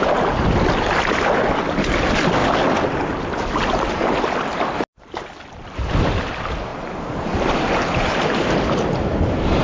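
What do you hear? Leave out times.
Seawater splashing and rushing around a surfboard as it is paddled through choppy surf, heard close to the water, with wind buffeting the microphone.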